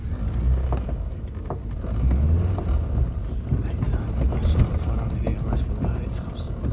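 Mitsubishi Pajero iO engine working under load on a hill climb, heard from inside the cabin as a steady low rumble. A few sharp knocks and rattles come from the body as it goes over rough ground.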